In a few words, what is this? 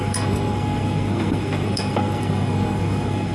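fork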